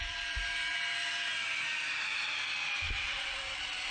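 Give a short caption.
Zimo sound decoder in a TT-scale BR 131 model diesel locomotive, playing the diesel engine sound through the model's small speaker while it runs.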